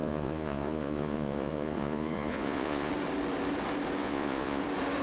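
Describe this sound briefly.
Several superbike engines revving together, their pitch rising and falling.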